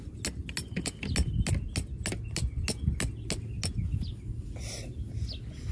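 Hammer driving a tent peg into the ground with quick, evenly spaced strikes, about three a second, stopping about three and a half seconds in.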